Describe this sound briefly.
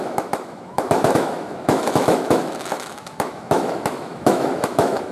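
Fireworks going off in a dense, unbroken barrage.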